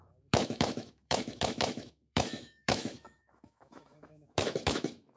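Glock 17 9mm pistol fired rapidly in quick pairs and short strings, about a dozen sharp shots in all, with a pause of about a second and a half in the middle.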